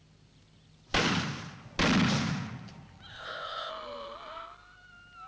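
Two loud shotgun blasts a little under a second apart, each dying away quickly, followed by a long wavering cry lasting over two seconds.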